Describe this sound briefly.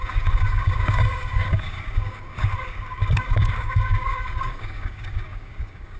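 Wind buffeting a helmet camera's microphone on a fast downhill mountain bike descent, with the rattle of the bike and tyres over the rough dirt track and a few sharp knocks from bumps.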